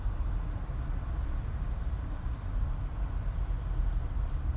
all the mornings of the ... - feb 7 2013 thu
Maribor, Slovenia, 7 February 2013, 07:40